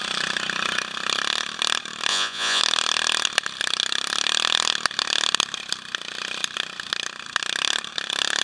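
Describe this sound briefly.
Racing lawn tractor's small engine running throughout, mixed with many knocks and rattles as the mower bounces over rutted dirt, heard from a helmet camera.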